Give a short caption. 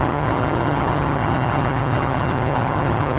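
Osaka Metro 25 series subway train standing at the platform before departure, its onboard equipment giving a steady hum.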